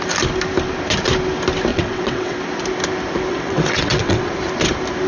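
Irregular sharp clicks and knocks of plastic and metal parts being pushed and handled inside an open Dell PowerEdge R720XD server chassis, over a steady low hum. They come in small clusters near the start, around the middle and near the end. The part being fitted is jamming instead of seating.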